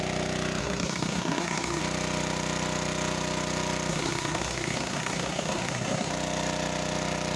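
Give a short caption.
Small petrol-engine water pump running steadily at constant speed, draining a pond.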